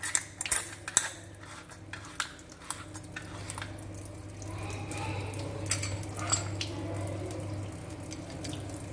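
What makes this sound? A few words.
pipe fitting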